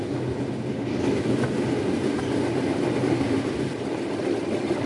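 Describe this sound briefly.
Nilsagar Express passenger train running along the track, heard from aboard at an open window: a steady rumble of wheels on rails with a steady low hum and many sharp clicks from the rail joints.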